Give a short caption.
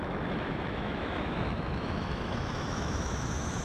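Steady wind rushing over a camera mounted on a Great Planes Fling 2M radio-control sailplane, converted to electric, in flight.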